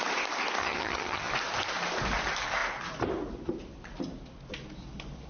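Audience applauding: full applause for about three seconds, then thinning out to scattered claps.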